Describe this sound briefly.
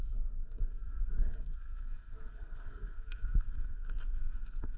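Wind rumbling on the microphone, with frequent light clicks and clinks of a tree climber's carabiner and rope gear.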